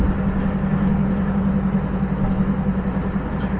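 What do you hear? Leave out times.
Diesel locomotive engine idling with a steady low hum, with a few light knocks.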